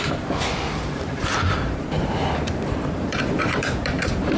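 Small metal parts clicking and tapping as a screw and tapered washer are fitted to an electric skateboard's steering knuckle by hand, with a quick run of sharp ticks a little over three seconds in as a hex driver is set into the screw.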